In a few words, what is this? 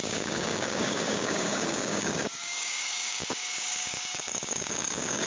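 hammer, angle grinder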